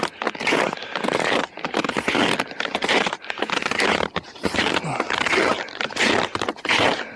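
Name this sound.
footsteps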